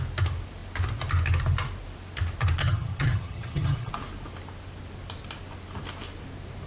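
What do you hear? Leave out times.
Typing on a computer keyboard: quick runs of keystrokes in several bursts.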